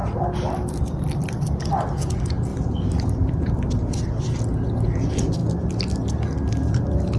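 A pet chewing food close to the microphone: a run of small, irregular crunching clicks over a steady low rumble.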